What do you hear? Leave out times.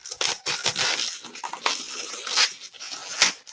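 Latex 260 modelling balloons squeaking and rubbing against one another as a balloon bow tie is wrapped and twisted into place on a balloon animal. The squeaks and rubs come in a quick, irregular run.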